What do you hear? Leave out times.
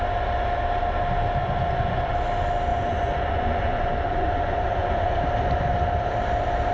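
Steady mechanical hum heard underwater.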